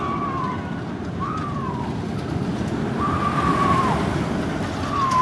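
Vekoma Flying Dutchman flying roller coaster train running along its steel track with a steady rumble, loudest about four seconds in. Four short tones, each falling in pitch, ring out over the rumble.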